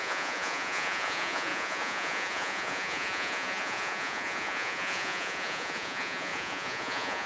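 Church congregation applauding, a steady, continuous clapping.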